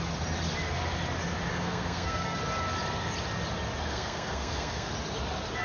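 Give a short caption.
Steady low rumble of outdoor background noise.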